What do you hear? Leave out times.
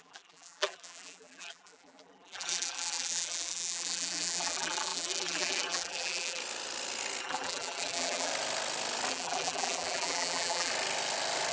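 Electric fillet knife running with a steady buzz as its blades slice a walleye fillet off the skin.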